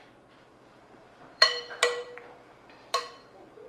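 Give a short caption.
Metal spoon clinking against a glass mixing bowl and a metal muffin tin while batter is spooned out: about six sharp, irregular clinks, several ringing briefly.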